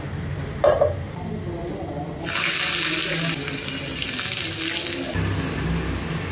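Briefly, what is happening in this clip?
Hot tempering of dried red chillies and curry leaves poured into lentils and spinach in a clay pot.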